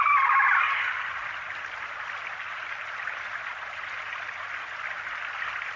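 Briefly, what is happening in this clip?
Cranes calling.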